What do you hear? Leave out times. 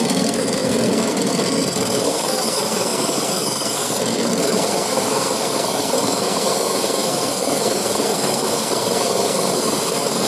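Benchtop drill press running, spinning a wooden cylinder pressed against sandpaper glued to a flat board to sand it straight and true.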